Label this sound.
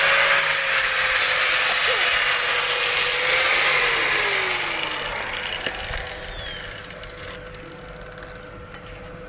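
steam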